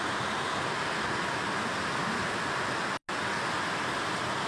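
Heavy rain falling, a loud steady hiss that cuts out for a split second once, a little after three seconds in.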